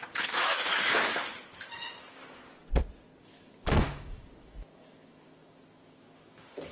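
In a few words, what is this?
thud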